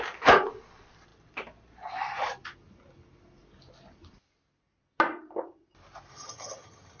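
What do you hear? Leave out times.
Wet, crunchy cutting sounds of a cream-frosted watermelon being sliced and a piece lifted out, with a few sharp crunches of the juicy flesh.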